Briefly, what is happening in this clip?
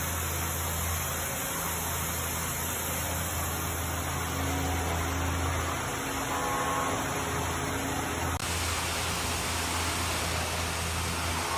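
Hurco VTXU 5-axis vertical machining center milling a metal part under flood coolant: steady spindle and cutting noise mixed with the hiss of coolant spray, over a low machine hum that swells and fades.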